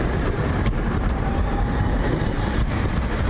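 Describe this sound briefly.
Cityway articulated low-floor tram running past close by amid street traffic: a steady low rumble of motors and wheels.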